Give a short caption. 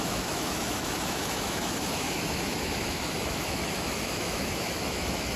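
Rocky creek rushing and splashing over boulders in small cascades: a steady, full rush of water.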